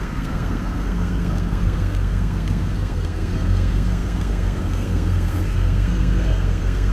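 City street traffic: a van drives past close by over a steady low rumble that slowly grows louder.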